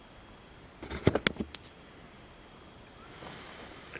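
A quick cluster of sharp clicks about a second in, over a faint steady hiss.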